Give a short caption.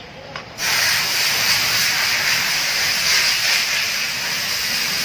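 Light metallic clicks of the sheet-metal transmission pan and strainer being handled on a steel tray.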